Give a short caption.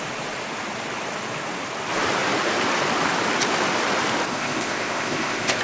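Shallow rocky stream running, a steady rushing of water over stones that swells and drops in loudness.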